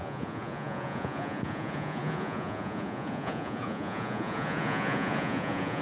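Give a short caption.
Steady motorway traffic noise, with tyres hissing on a wet road.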